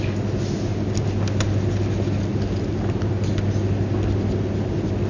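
Stylus scratching and tapping faintly on a pen tablet as a word is handwritten, in short irregular strokes, over a steady low electrical hum.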